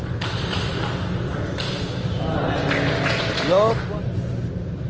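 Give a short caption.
Table tennis rally: light clicks of the ball off paddles and table over a steady low hall hum.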